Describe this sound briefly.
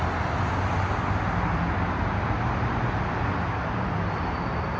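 Street traffic.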